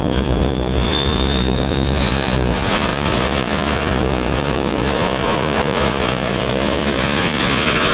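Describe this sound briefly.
Fouga Magister's twin Turbomeca Marboré turbojets running: a high whine over a steady rushing rumble. The whine sags slightly.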